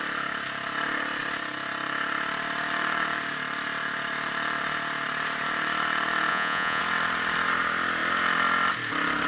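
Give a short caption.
Vehicle engine running as it drives along, its pitch dipping and rising a few times as the revs change.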